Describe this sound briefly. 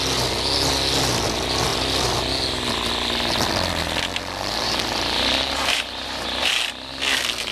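Petrol string trimmer (brush cutter) engine running, its pitch rising and falling as the throttle is opened and eased off again and again while it cuts.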